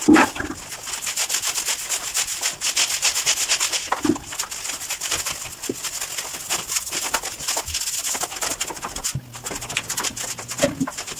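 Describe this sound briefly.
A paint roller on an extension pole rolling water-based paint onto a wall, a soft repeated rubbing.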